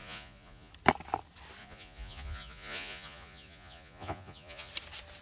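Chickens clucking and peeping, with short high chirps through the middle. Two sharp knocks come about a second in, and a third a little past the middle.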